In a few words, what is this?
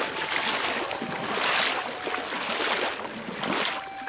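water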